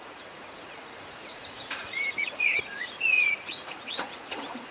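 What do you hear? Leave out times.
Birds chirping in short sliding whistles, in two bursts of calls.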